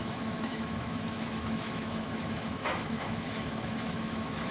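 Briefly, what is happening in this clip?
Chicken curry in tomato and yoghurt gravy simmering over low heat in a non-stick wok, a steady soft bubbling.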